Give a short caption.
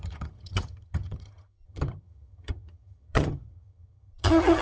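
A run of irregular clicks and knocks.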